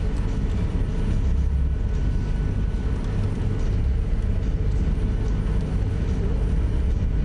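Steady, loud rumble of a boat's engines under way, heard from inside the passenger cabin.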